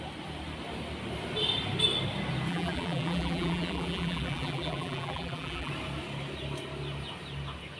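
A motor vehicle's engine running with a steady low hum that grows louder about one and a half seconds in and then holds. A bird chirps briefly as it swells.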